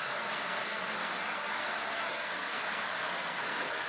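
Lionel toy steam locomotive, built from a 1060 shell on a salvaged motor, running steadily around the track while pulling eight cars: an even, unbroken whir of the electric motor and rumble of the wheels on the rails.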